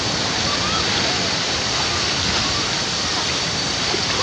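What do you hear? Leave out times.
Steady rush of stream water cascading over rocks and spilling over a pool's concrete edge.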